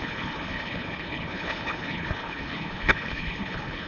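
Swimming-pool water sloshing and lapping against an action camera held at the surface, with a steady rush of water. A few sharp splashes stand out, the clearest about three seconds in.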